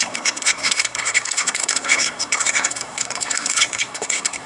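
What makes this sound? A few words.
ratchet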